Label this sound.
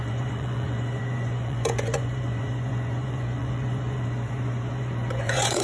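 steam wand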